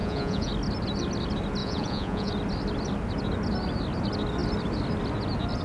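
Many small birds chirping at once, a dense run of short, high, overlapping calls, over a steady low rumbling noise.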